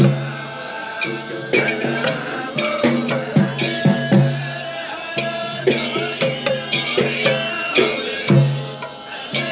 شارع الراشدين, Sudan - Dikhr in full swing @ tomb sheikh Hamad an-Neel
dhikr. recorded with Marantz cassette recorder and 2 senheizer microphones